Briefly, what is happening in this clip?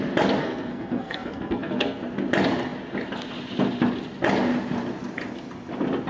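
Fireworks going off across a city: many bangs, cracks and booms at irregular intervals, overlapping one another with no real pause.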